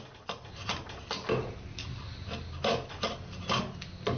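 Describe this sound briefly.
Draw knife shaving a wooden 2x4 clamped in a bench vise, a long run of short, irregular scraping strokes as the blade is pulled along the wood.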